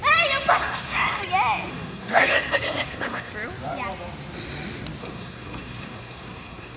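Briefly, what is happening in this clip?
Insects chirring steadily in a high pitch.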